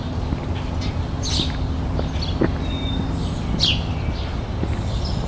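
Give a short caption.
Songbirds calling in a forest.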